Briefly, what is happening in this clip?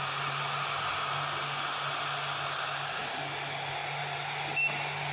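Hot air gun of an 8586D rework station blowing, a steady rush of air with a fan whine.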